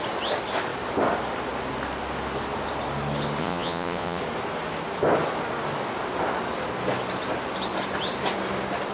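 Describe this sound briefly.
Garden ambience: small birds chirping in short, high clusters, with a faint low buzz of an insect now and then. A few sharp knocks.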